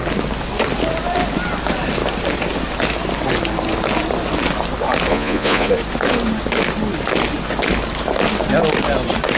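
Footsteps of a walking procession on a paved path, shoes clicking and scuffing, growing denser and louder in the second half as the walkers pass close, with low voices murmuring.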